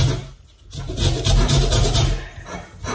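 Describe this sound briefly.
Lemon rind being grated on a flat handheld fine metal grater for zest.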